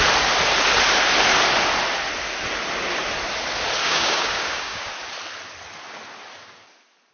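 Small sea waves washing up and drawing back over a pebble beach, swelling twice, then fading away near the end.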